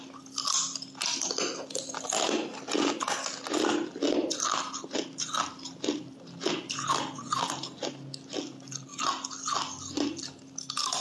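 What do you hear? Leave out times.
A thin sheet of ice being bitten and crunched, the shards crackling sharply as they are chewed, in repeated bouts of bites.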